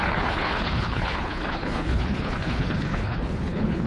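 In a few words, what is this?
skiing wind noise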